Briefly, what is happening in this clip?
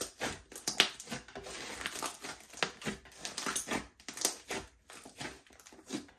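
Slime being mixed and squished: a dense, irregular run of sticky crackling and popping clicks.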